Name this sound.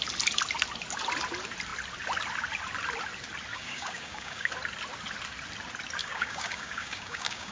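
stream water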